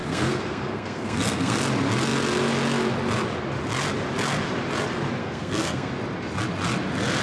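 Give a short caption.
Monster truck's supercharged V8 engine revving up and down as the truck drives and jumps over the dirt ramps.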